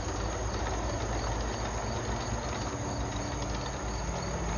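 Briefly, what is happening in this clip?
Large-scale model diesel locomotive pulling freight cars along outdoor track.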